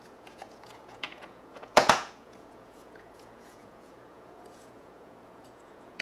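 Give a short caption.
Small plastic slime tubs and lids being handled and poked: scattered light clicks and taps.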